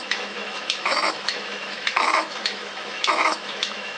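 Metal shaper cutting gear teeth in a lathe bull gear: a short cutting noise with each stroke of the ram, about once a second, over the steady hum of the machine's motor.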